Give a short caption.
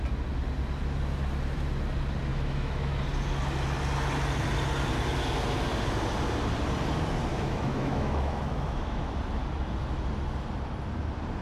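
City street traffic: heavy diesel trucks and cars passing with a steady low engine hum.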